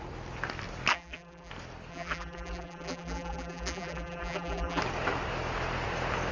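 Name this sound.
forge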